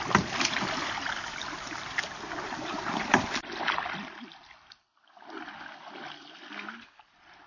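Canoe paddles dipping and splashing in calm lake water, with small waves lapping, a few sharper splashes standing out. The sound fades away about four seconds in, leaving only faint traces.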